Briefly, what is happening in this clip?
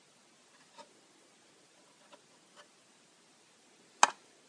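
Sharp clicks and taps as long tweezers handle a clear container.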